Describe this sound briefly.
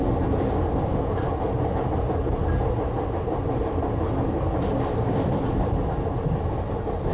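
SEPTA Wilmington/Newark Line electric regional rail train running at speed, heard from inside the passenger car as a steady rumble with scattered light clicks.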